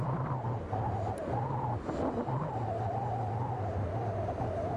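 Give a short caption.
CAT Challenger RG655D Rogator self-propelled sprayer working in the field, its diesel engine running steadily with a wavering mid-pitched whine over a low hum.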